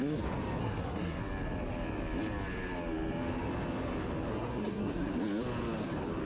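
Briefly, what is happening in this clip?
Yamaha YZ250 two-stroke dirt bike engine being ridden hard, its pitch rising and falling as the throttle opens and closes.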